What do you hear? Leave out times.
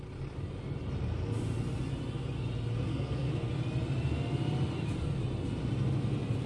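Mercedes-Benz OM906 LA inline-six turbodiesel of a 2003 Citaro city bus driving through its ZF 5HP 502 C automatic gearbox, heard from near the engine.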